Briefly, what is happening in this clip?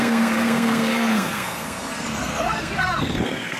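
A 4x4 off-road vehicle's engine revving hard under load on a steep dirt climb, its pitch rising and falling several times.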